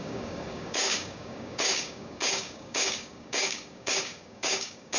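WE 1911 gas blowback airsoft pistol firing on green gas: eight sharp shots, each with the slide's blowback clack, starting about a second in and coming about every half second.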